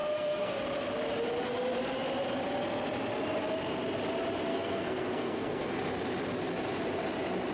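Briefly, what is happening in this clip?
A Madrid Metro Line 10 train running through the station with a loud, continuous noise of wheels and motors.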